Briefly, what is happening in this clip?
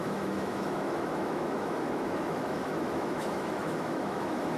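SRN4 cross-Channel hovercraft heard from inside its flight deck, its four Rolls-Royce Marine Proteus gas turbines, propellers and lift fans running together as a loud, steady noise with a faint high whine, while the craft moves across the concrete hoverpad.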